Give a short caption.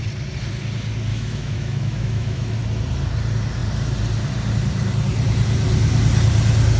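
Metro-North GE P32AC-DM locomotive running on its V12 diesel engine as it approaches and passes through without stopping, the engine's low drone growing steadily louder.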